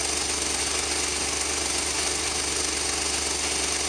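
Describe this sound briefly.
Chevrolet van engine running at a steady speed, heard close up through the open doghouse engine cover inside the cab.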